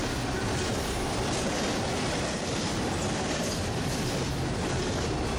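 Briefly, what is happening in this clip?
Double-stack container cars of a CSX intermodal freight train rolling past, a steady rumble of wheels on rail with clickety-clack.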